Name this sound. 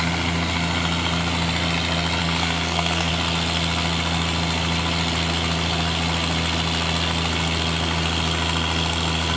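tractor engine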